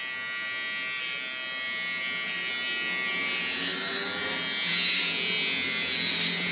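Handheld electric shaver running with a steady buzz while it is pressed against a man's neck and chin stubble. The sound grows a little louder and rougher past the middle.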